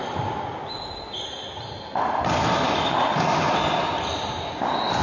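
Racquetball doubles rally on a hardwood court. Short squeaks of sneakers come first, then from about two seconds in the ball strikes racquets and the front wall with about three sharp cracks.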